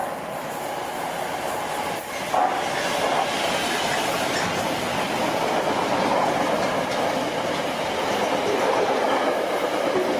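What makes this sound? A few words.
freight train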